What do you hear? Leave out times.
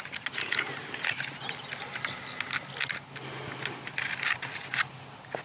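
Small metal clicks and light scrapes of an Allen key and tiny screws being handled at a rifle's chassis, scattered through.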